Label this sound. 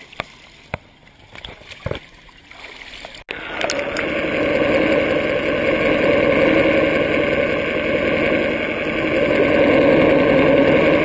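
underwater water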